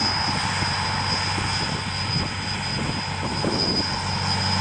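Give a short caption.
Fendt 718 Vario tractor's six-cylinder diesel engine running steadily under load while it drives a front-mounted Kuhn rotary power harrow and pulls an eight-furrow Ovlac plough.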